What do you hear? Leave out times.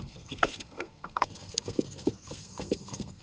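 Hand screwdriver backing out dirty screws from an air-conditioner duct: scattered small clicks, scrapes and handling knocks.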